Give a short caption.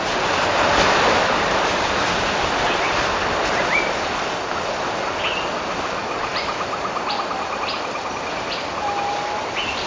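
Surf washing on a shore, swelling and falling.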